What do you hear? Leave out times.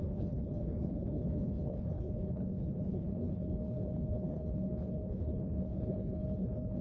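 Steady cabin noise inside an Embraer E175 in flight: airflow and the drone of its GE CF34 turbofans.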